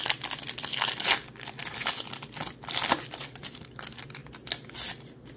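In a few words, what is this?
card pack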